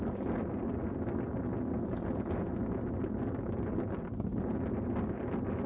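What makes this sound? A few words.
wind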